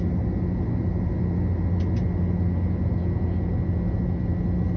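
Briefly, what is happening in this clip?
Airliner's jet engines running at high take-off power, heard from inside the cabin over the wing: a steady roar with a low hum and a faint thin high whine.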